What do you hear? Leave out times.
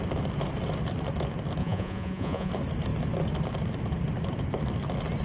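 Steady heavy rain falling, with scattered close drops ticking over a low, even rumble.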